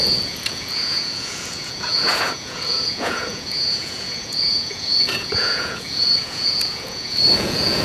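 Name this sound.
insect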